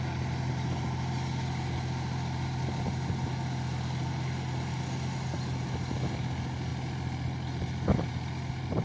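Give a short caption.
John Deere 5045D tractor's three-cylinder diesel engine running steadily as it drives a rotavator through a flooded paddy field, fading slightly as the tractor moves away.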